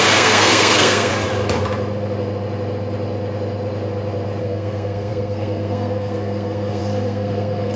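Hand-held hair dryer blowing a loud rush of air, then cut off or turned down about a second in, with a click from its switch. A steady, quieter hum carries on after it.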